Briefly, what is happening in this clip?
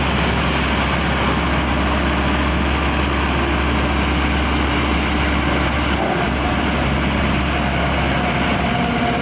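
Engine of a Maxxi WD3100 tracked rotary tiller running steadily as the machine tills a flooded paddy field.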